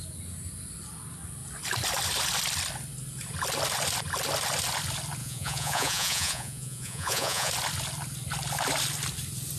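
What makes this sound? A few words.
fish splashing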